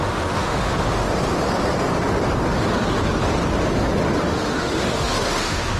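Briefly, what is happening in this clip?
Ocean surf breaking and washing up a sandy beach: a steady rushing wash that swells and ebbs with each wave.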